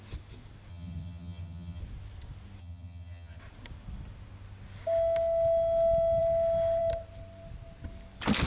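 Fishing reel's drag giving a steady whine for about two seconds as a hooked shark takes line, then a loud splash near the end.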